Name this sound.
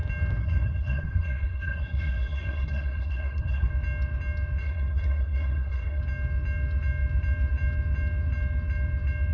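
train horn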